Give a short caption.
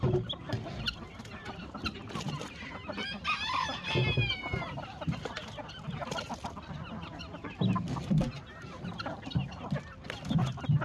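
A flock of young chickens clucking and pecking at a bucket of soaked bread.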